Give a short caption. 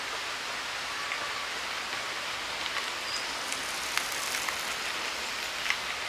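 Steady hiss of outdoor-style ambience, like rain or running water, with a few faint short chirps and light clicks scattered through it.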